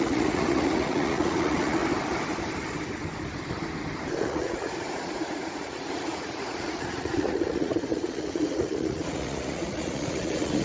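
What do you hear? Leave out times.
Sea surf breaking and washing up a sand beach.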